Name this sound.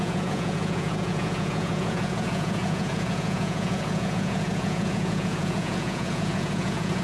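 car engine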